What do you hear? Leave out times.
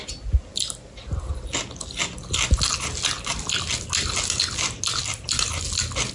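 Close-up eating sounds: rice and chole eaten by hand, with wet chewing, many short mouth clicks and smacks, and fingers mixing the food on a steel plate.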